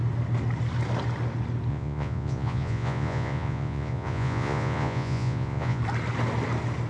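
A steady low engine-like hum with an even pulse, under a continuous hiss of wind and water, with a few faint clicks.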